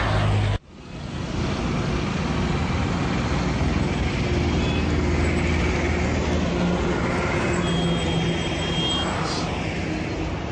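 Steady highway traffic noise: cars and trucks running and passing, with a low engine hum. A louder stretch at the start cuts off abruptly under a second in.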